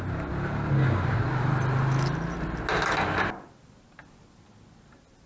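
Sharp plastic clicking and rattling as a blade fuse is pushed back into a car's engine-bay fuse box, loudest about two and a half seconds in, over a steady low hum. The sound cuts off suddenly about three seconds in, leaving near silence.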